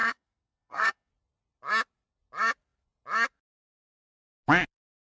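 Herring gull calling: five short calls less than a second apart, then one louder call about four and a half seconds in.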